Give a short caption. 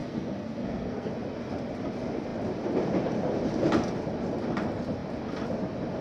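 Interior of a London Underground S8 Stock train running at speed: steady running noise of wheels on rail, broken by scattered clacks over rail joints and points.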